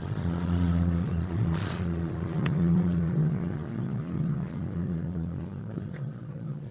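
Mother cat purring, a low steady rumble with short breaks between breaths, while her kittens nurse. A brief rustle comes about one and a half seconds in and a small click just after.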